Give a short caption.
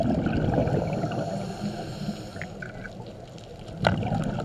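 Scuba diver's breathing heard underwater.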